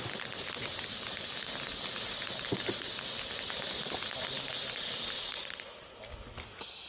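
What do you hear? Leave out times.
Puppy Fountain consumer firework fountain burning.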